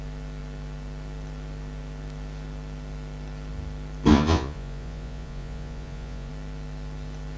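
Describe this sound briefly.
Steady low electrical hum on the recording, with a few faint computer-mouse clicks.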